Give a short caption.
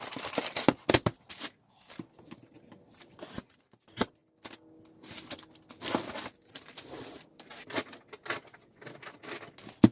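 Packaging being handled and unwrapped: plastic wrap crinkling and tearing, broken by many irregular sharp clicks and knocks as wooden boards and other items are set down on a table.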